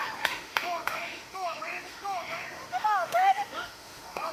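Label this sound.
softball bat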